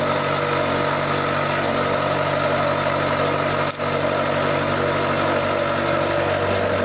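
Milling machine running steadily with a constant motor and gear drone while an end mill squares up the end of a steel piece, with a single short click about halfway through.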